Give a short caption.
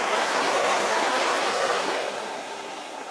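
Heavy surf breaking against a rocky shore and concrete tetrapods.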